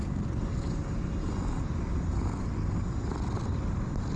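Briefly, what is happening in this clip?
Domestic cat purring steadily while being stroked.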